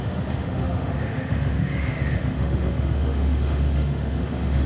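Steady low engine rumble with street noise, and a brief rising-and-falling whistle-like tone about two seconds in.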